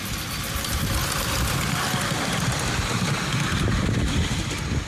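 Miniature steam locomotive hauling a passenger train passing close by, with rhythmic exhaust beats and the clatter of wheels on the rails. It grows louder to a peak about four seconds in, then drops away quickly as it goes past.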